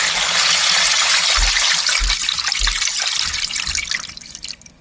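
Toilet-flush wastewater rushing and trickling through an ABS sewer drain line, a test of the newly glued joints for leaks. Several low thumps sound along the way, and the flow dies away near the end.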